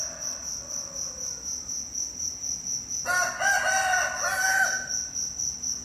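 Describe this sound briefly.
Insects chirring steadily in a fast, high-pitched pulse.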